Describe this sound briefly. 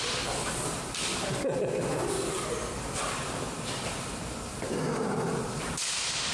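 Armoured fighters drilling with steel longswords: several sharp knocks of blade and armour, with rattling and clatter between them, in a large echoing hall.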